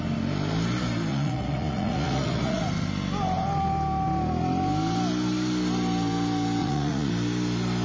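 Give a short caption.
Small motorcycle engine revving up and down over and over.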